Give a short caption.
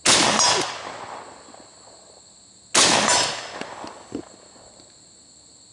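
SKS rifle firing 7.62x39 mm Tula commercial ammunition.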